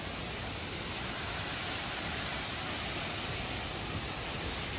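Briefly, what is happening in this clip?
Large waterfall close by: a steady, even rush of falling water.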